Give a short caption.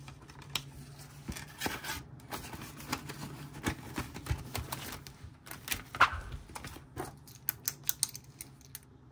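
Paper cash and cash envelopes being handled as two $20 bills are put into a savings envelope.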